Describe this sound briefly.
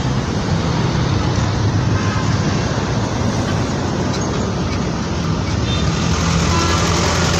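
Road traffic: a steady rumble of passing cars and trucks.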